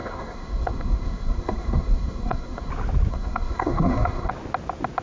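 Handling noise in an inflatable PVC boat as fishing line is pulled in by hand: a scattered run of short clicks and squeaks, busiest in the second half, with one short rising squeak about four seconds in, over a low rumble of the boat on the water.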